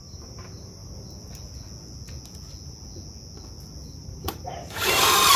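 Cordless impact driver driving a screw into a pine bench leg: one short run of about a second near the end, getting louder as the screw goes in, then stopping abruptly. A single click just before it.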